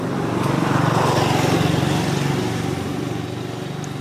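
A motor vehicle's engine passes by, swelling to a peak about a second in and then fading away.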